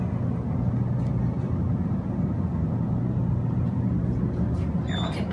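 Steady low hum of a hydraulic elevator, heard from inside the car while it runs.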